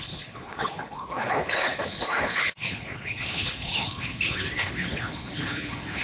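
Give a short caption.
Scattered short chirping animal calls over outdoor background noise.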